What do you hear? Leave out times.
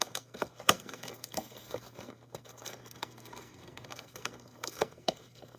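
Clear plastic tape being picked at and peeled off the cardboard backing of a doll box by fingertips: irregular crinkling, with sharp crackles and snaps.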